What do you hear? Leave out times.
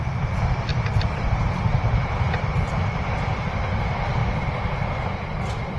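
Passenger train running along a line across fields, heard at a distance as a steady rumble with a thin, steady high whine over it.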